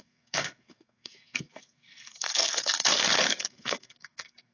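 Trading cards being flipped through by hand: card stock clicking and snapping against card stock, with a louder stretch of rustling and sliding lasting about a second, starting around two and a half seconds in.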